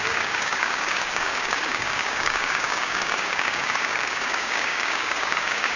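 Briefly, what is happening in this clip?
Concert audience applauding steadily.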